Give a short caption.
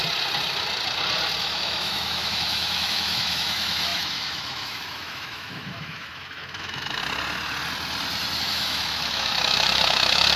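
Massey Ferguson diesel tractor engine working hard under load as it strains to pull a loaded earth trolley out of soft ground.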